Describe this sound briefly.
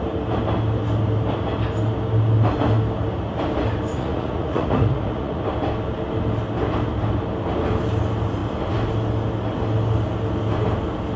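KiHa 120 diesel railcar running along the line, heard from inside the car: a steady pulsing engine drone under wheel-on-rail noise, with scattered knocks from the track.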